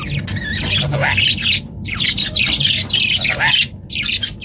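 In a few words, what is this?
budgie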